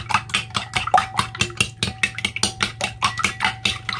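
A metal spoon beats eggs in a ceramic bowl, making quick, even clinks against the bowl, about seven a second, with a faint ring.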